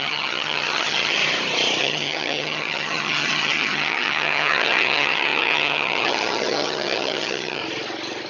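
Road traffic passing close by: cars and motorcycles going past in a steady rush of engine and tyre noise that swells and eases slightly.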